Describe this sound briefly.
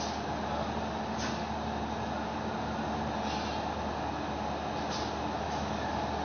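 Steady, loud drone of workshop machinery with a constant hum, and scattered sharp clicks and knocks.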